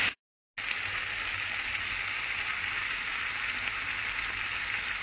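Chicken strips and onion sizzling steadily in a hot frying pan with soy sauce and wine vinegar, the liquid cooking off. The sound drops out briefly just under half a second in.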